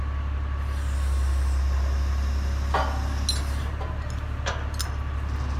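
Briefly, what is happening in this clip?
A crane truck's engine running steadily.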